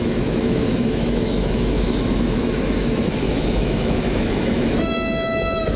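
ED72 electric multiple unit passing close by at speed, with a steady rumble of wheels on the rails. Near the end a train horn sounds one short blast of about a second.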